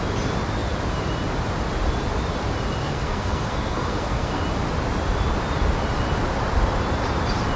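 Steady low rumble of outdoor urban background noise, with a faint high-pitched tone that slowly rises and falls over and over, and a few faint clicks.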